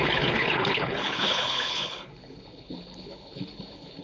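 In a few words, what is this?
underwater bubbles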